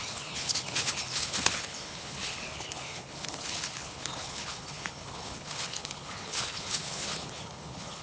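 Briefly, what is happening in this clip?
Footsteps and rustling through dense leafy woodland undergrowth, in irregular clusters of soft crackles and brushing, over a faint steady low hum.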